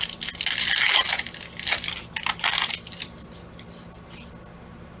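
Foil wrapper of a Panini Prizm trading-card pack being torn open and crinkled by hand, in quick bursts for about three seconds, loudest about a second in; after that only a few faint clicks.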